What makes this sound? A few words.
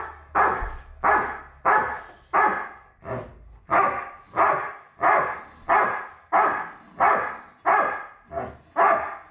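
dog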